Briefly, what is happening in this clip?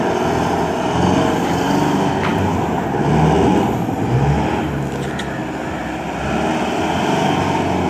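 Off-road racing jeep engine revving hard again and again, its pitch rising and falling as the jeep is driven through the dirt course.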